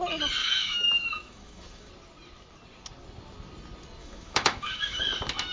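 Chicken calls, one falling in pitch in the first second and another about five seconds in, with a few sharp mouth clicks and sucking sounds from a santol seed being sucked clean.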